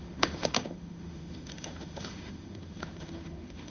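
Plastic screw-on lid of an Elmer's Gue slime jar being twisted open: a few faint, sharp clicks in the first second, then faint handling sounds.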